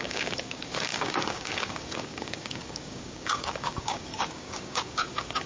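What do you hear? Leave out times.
Takis rolled tortilla chips being crunched and chewed loudly, in a string of sharp crunches throughout.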